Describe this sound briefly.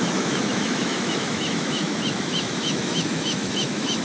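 Ocean surf washing onto a sandy beach, a steady rushing noise.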